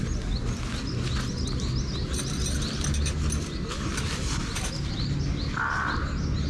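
Outdoor ambience: small birds chirping repeatedly over a steady low rumble, with scattered faint clicks and one brief louder sound near the end.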